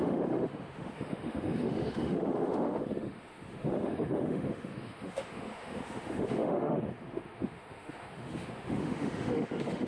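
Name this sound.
wind noise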